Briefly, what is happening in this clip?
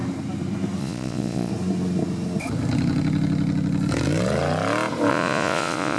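Off-road buggy engine running steadily.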